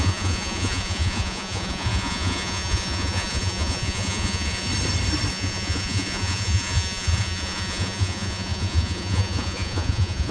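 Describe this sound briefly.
Freight train of covered hoppers and tank cars rolling past at steady speed: a continuous low rumble of wheels on rail, with several steady high squealing tones from the wheels.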